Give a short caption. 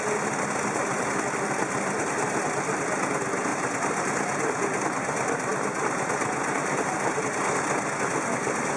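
Vintage motorcycle's air-cooled single-cylinder engine idling with a fast, steady clatter, with other old motorcycle engines running around it.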